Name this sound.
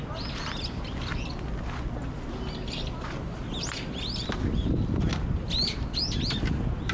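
bird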